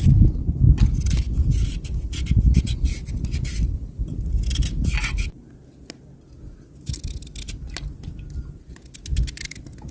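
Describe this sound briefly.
Kitchen knife scraping the skin off a raw carrot in quick, repeated short strokes.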